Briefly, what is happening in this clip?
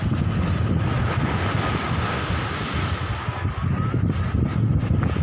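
Sea waves breaking and washing over a rock breakwater, with strong wind buffeting the microphone.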